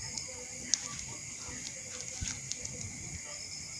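Burning straw fire crackling, with scattered sharp pops, the loudest about a second in, over a steady chorus of crickets.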